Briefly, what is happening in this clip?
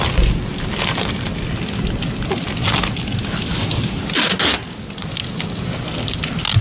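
Flashing tape and house wrap being handled around an exterior electrical box: light crackling and rustling as the tape is pressed and peeled.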